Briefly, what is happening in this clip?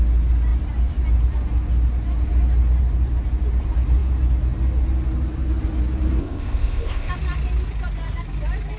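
Vehicle driving on a dirt road, heard from inside the cabin.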